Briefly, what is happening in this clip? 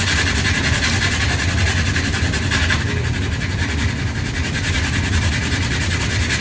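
Pencil shading on drawing paper: faint, steady, rapid back-and-forth scratching of graphite, with a low hum underneath.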